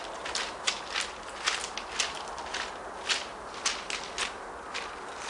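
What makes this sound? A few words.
footsteps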